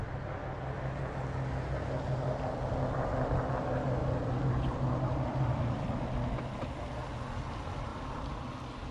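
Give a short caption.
A motor vehicle engine going by.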